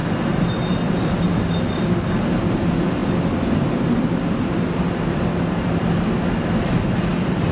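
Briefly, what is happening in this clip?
Amtrak passenger train departing and its stainless-steel cars rolling past: a steady rumble of wheels on rail, with a few faint clicks over the rail joints.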